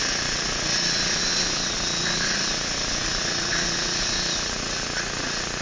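A motor running steadily and evenly, with a fainter engine tone swelling through the middle.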